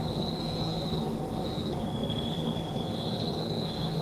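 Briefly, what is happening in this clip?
Night insects trilling in repeated high, pulsing bouts.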